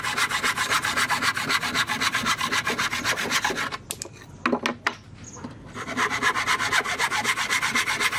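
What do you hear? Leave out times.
Wooden frame saw cutting a board by hand in fast, even strokes.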